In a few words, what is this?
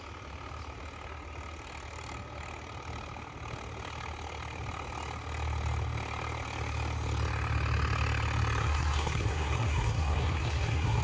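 tractor engine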